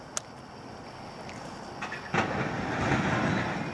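Rumbling engine noise of a nearby heavy vehicle, possibly a skip loader. It starts faint and swells loud a little past halfway.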